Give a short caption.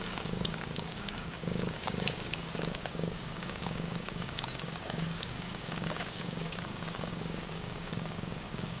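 Bengal mother cat purring steadily and low while nursing her kittens, with small clicks and rustles from the kittens suckling and shifting on the towel.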